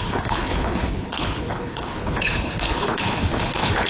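Table tennis rally: the ball clicking off the paddles and the table about two to three times a second, with a short squeak about two and a half seconds in.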